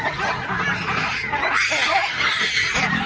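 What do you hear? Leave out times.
A troop of baboons calling in alarm at a nearby leopard, many loud overlapping calls at once.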